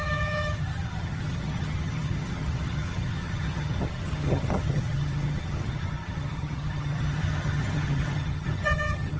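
Bus engine rumbling steadily as the bus drives through town traffic, heard from inside the cabin. A horn sounds for about a second at the start, and there is a shorter toot near the end.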